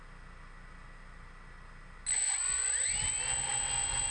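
F550 hexacopter's brushless motors and propellers spinning up about two seconds in: a high steady tone starts suddenly, with a whine that rises and then levels off into a steady idle hum. Before that only a low steady rumble.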